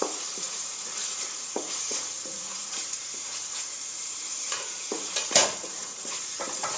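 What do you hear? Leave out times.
Minced beef frying with a steady sizzle in a metal pan as a wooden spoon stirs it, with scattered knocks and scrapes of the spoon against the pan.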